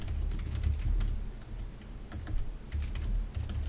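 Typing on a computer keyboard: a run of quick, uneven key clicks.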